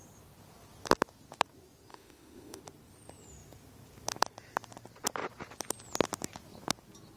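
Irregular sharp clicks and taps from handling a handheld camera. A bird's short, high, falling chirp repeats about every three seconds.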